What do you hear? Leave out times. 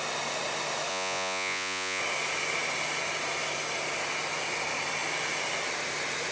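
Electric heat gun running steadily.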